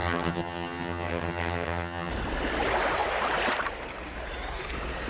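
Waterfront ambience: a steady low rumble under rushes of noise that swell and fade, with a few light clicks about three seconds in.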